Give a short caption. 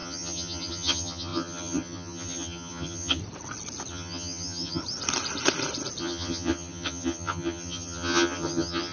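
Cooked crab shells and legs cracking and snapping as they are broken apart by hand to eat, in scattered sharp clicks, over steady high insect chirping.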